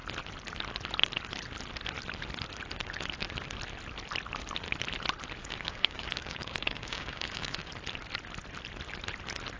Walking Holme Sinkhole
Against the wall